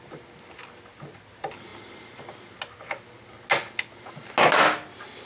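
Side cutters snipping through the coil and ignition-switch wires that run to a chainsaw's points. A few faint handling clicks, then a sharp snip nearly three and a half seconds in and a louder snip about a second later.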